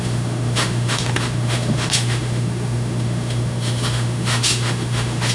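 Kitchen knife cutting and scraping through a watermelon half, a few faint crisp cuts at irregular moments, over a steady low hum.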